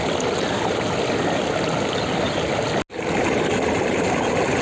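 Steady rush of water in a mountain stream fed by runoff from the mountains, with a brief dropout about three seconds in.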